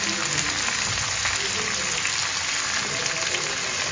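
Sliced onions sizzling in hot oil in a kadai: a steady frying hiss.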